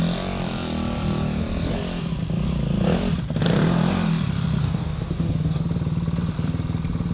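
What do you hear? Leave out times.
Dirt bike engine running at low revs over rock, its pitch rising and falling as the throttle is worked, with a few brief knocks.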